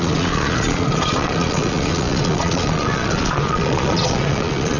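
Chopped onions sizzling in hot oil in a pressure-cooker pot as they go into the tempering: a steady sizzle with a few small ticks.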